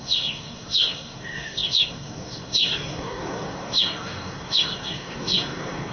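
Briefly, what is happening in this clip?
House sparrows chirping.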